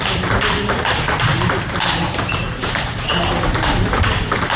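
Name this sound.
table tennis ball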